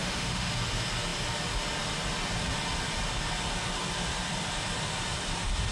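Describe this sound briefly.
Compressed CO2 from a Power Tank bottle rushing through the hose and Monster Chuck into an off-road tire through a Monster Valve: a steady hiss as the tire airs up fast.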